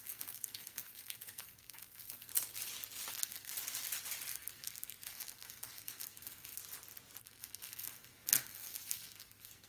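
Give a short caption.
Plastic shrink wrap being torn and peeled off a Blu-ray case by hand: the film crinkles and crackles, with a few sharp clicks.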